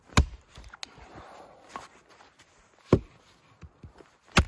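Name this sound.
hatchet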